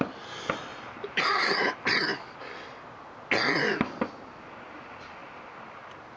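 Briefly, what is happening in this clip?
A few sharp bangs from distant fireworks bursting, heard from high up in the city.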